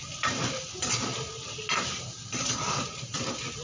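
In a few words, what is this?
frying pan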